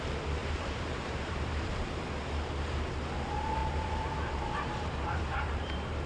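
Wind rumbling on the microphone over a steady wash of surf and passing boat engines. About three and a half seconds in, a faint held tone rises slightly and lasts around two seconds, followed by a few short high notes.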